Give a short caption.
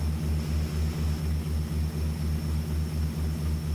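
De Havilland Canada Dash 8-200's twin turboprop engines and propellers droning steadily, heard from inside the cockpit on final approach. The low hum beats in a regular pulse, over a faint steady high whine.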